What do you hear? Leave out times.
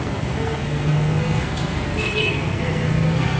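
Battered bananas deep-frying in a large wok of hot oil with a steady sizzle, under street traffic noise with passing engine hums.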